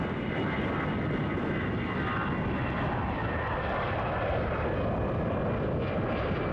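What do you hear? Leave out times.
Airbus A319 jet airliner taking off: the loud, steady roar of its twin turbofan engines at takeoff thrust, with high whining tones that slide slowly lower as it accelerates past and climbs away.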